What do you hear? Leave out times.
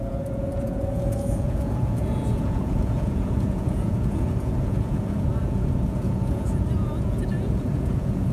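Jet airliner engines spooling up to takeoff power, heard inside the cabin.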